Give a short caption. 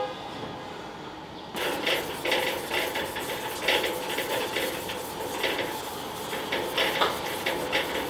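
Kitchen ambience: water running, with dishes and utensils clattering.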